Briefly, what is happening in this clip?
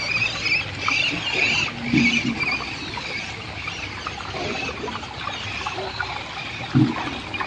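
Many small birds chirping and twittering at once, a dense, unbroken chatter.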